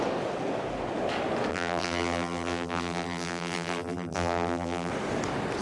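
Skateboard wheels rolling on wooden ramps, with a light knock about one and a half seconds in and a louder board thud about four seconds in.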